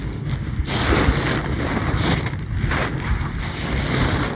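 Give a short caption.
Wind buffeting a phone's microphone: a steady low rumble with recurring gusts of hiss.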